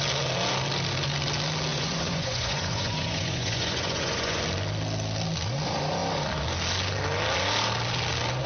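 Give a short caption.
Several demolition derby cars' engines running hard and revving up and down as the cars drive and ram one another.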